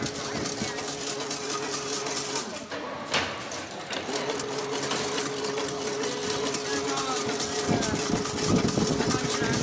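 Double-wire chain link fence making machine running: a steady mechanical drone with a held tone as the spiral forming blade turns, coiling wire into the mesh. The tone drops out for about a second, with one sharp click about three and a half seconds in.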